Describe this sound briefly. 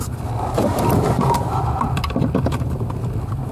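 Light rustling and scattered plastic clicks from a door chime module and its wiring connector being handled under a truck's dash.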